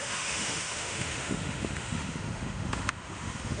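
Electric RC monohull racing boat running fast across a lake at a distance, a steady wash of motor and water noise with no clear pitch.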